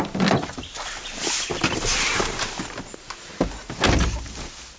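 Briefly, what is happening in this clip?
Ford Ranger Raptor's driver door unlatching and opening with sharp clicks.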